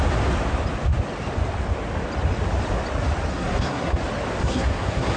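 Small waves breaking and washing up a sandy beach in a steady hiss, with wind buffeting the microphone in low thumps, the strongest about half a second in. A few faint high bird calls come through about two-thirds of the way in.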